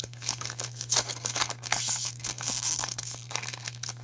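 Foil trading-card pack wrapper being torn open and crinkled by hand: a dense run of crackles and tearing.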